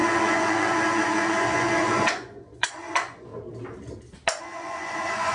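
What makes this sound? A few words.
chain hoist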